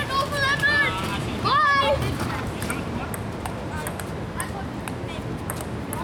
Soundscapes > Urban
People playing ping pong at Seward Park
Some people playing ping pong at Seward Pard, Chinatown NYC
field, kids, people, pingpong, recording, walk